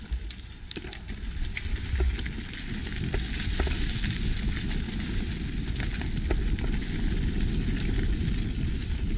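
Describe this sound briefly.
Wind buffeting a mounted action camera's microphone, with the rumble and rattle of a downhill mountain bike riding fast over cobblestones and a dirt trail. Scattered sharp knocks come from the bike hitting bumps.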